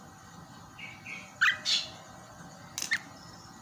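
Javan myna calling: a few short whistled notes about a second in, then a loud, harsh call followed at once by a second one. Two sharp clicks come about three seconds in.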